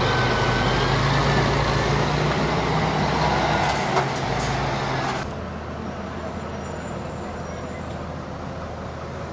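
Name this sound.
truck engine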